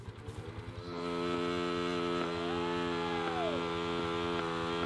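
Dirt bike engine, stationary, revved up from idle over about a second and held at high revs, a steady high drone, for about four seconds. The revs start to drop right at the end.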